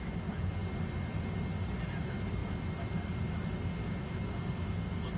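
Cabin noise inside a Boeing 737-400 taxiing: the jet engines at low taxi power give a steady low rumble, with a faint steady high tone above it.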